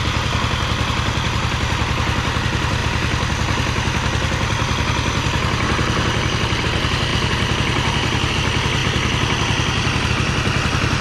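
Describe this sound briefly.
Two-wheel power tiller's single-cylinder diesel engine running steadily as it ploughs a flooded rice paddy.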